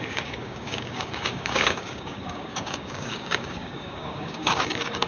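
Newspaper rustling and crinkling as it is pulled off a wrapped plant cutting by hand, with louder crackles about one and a half seconds in and again near the end.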